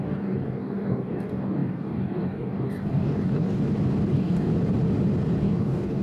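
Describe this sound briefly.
Steady in-flight cabin noise of a Boeing 787-8 Dreamliner: an even low rush of airflow and engine drone.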